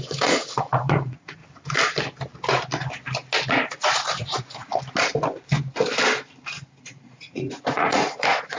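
Trading-card pack wrappers crinkling and tearing as hockey card packs are ripped open and the cards handled: a rapid run of short rustles and crackles that thins out for a moment about six and a half seconds in.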